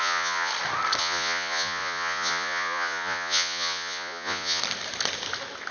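High, drawn-out kiai shouts from girls' kendo fighters at the start and again about half a second in. Then a few sharp clacks of bamboo shinai and bare feet stamping on the wooden floor, over a steady hiss of hall noise that fades toward the end.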